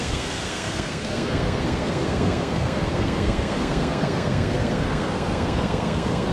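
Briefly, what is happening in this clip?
Steady rushing noise throughout.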